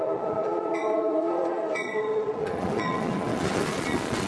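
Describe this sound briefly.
Norfolk Southern GP38-2 diesel locomotive sounding its several-note horn chord.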